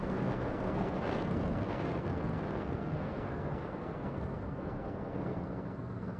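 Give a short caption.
The Rotax 503 two-stroke twin engine of a Polaris Indy Trail snowmobile under way.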